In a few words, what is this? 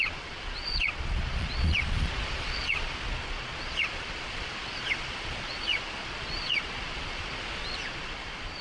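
golden eagle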